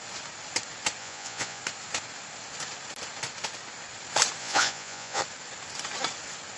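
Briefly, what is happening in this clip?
Machete chopping at the base of bamboo shoots.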